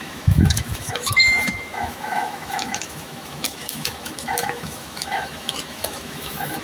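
Foil trading cards and a plastic card sleeve being handled: scattered light clicks and plastic rustles, with a dull thump about half a second in.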